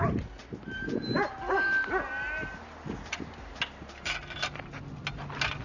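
Dogs whining and yipping in high calls, one of them drawn out for over a second, fading after about three seconds to scattered clicks.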